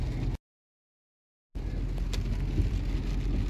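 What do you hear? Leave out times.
A car driving on a rain-soaked road, heard from inside the cabin.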